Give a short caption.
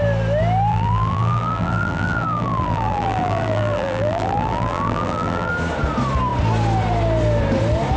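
Police siren wailing.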